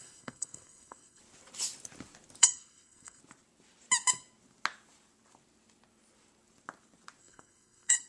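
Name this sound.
dog toy squeaker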